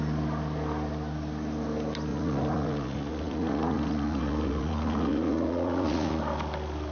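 Light single-engine propeller plane passing overhead, its piston engine running with a steady hum. A single sharp click about two seconds in.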